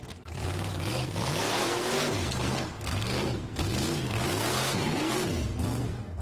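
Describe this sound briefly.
Banger racing cars' engines revving up and down again and again, several at once, over a broad wash of track noise.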